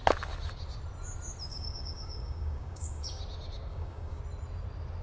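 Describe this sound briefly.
Small forest birds chirping high.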